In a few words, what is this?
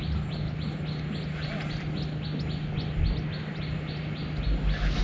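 bird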